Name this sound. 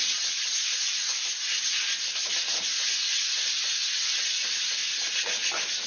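sandpaper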